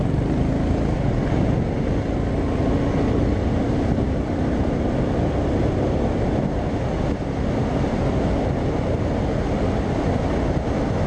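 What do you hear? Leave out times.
Royal Enfield Continental GT 535's single-cylinder engine running steadily under way at road speed, heard through heavy wind rush on the bike-mounted camera's microphone, its pitch shifting slightly now and then.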